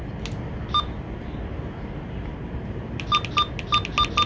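Handheld VHF marine radio keypad beeping as its channel buttons are pressed. There is one short beep about a second in, then a quick run of six short beeps about a quarter second apart near the end, as the radio is stepped through the channels toward Channel 9.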